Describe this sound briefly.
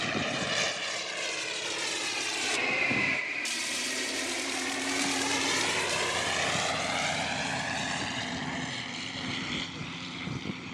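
Engine and propeller of a 1918 Thomas Morse S4-B biplane in flight, making a low flyby.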